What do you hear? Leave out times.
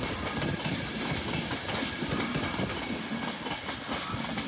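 A train running past on the tracks, its wheels clicking over the rail joints.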